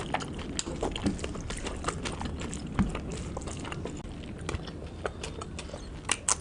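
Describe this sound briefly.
Close-miked chewing and biting of a person eating a meal of pork curry with rice: a steady run of small clicks and smacks from the mouth throughout.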